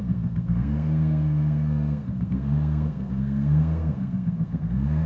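Small youth ATV engine revving up and easing off several times as the rider opens and closes the throttle in short bursts.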